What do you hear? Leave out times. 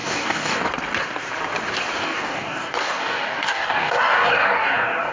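Ice hockey skate blades scraping and carving on the ice.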